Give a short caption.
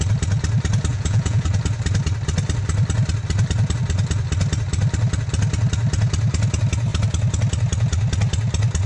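Harley-Davidson Shovelhead V-twin motorcycle engine idling, a steady rapid beat of firing pulses with no change in speed.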